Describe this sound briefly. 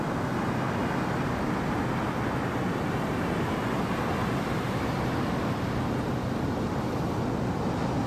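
Ocean water washing steadily, deep and even.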